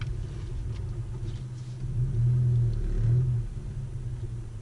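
In-cabin sound of a 2017 Honda Civic's turbocharged 1.5-litre four-cylinder being driven: a steady low engine and road rumble that swells louder from about two seconds in to three and a half.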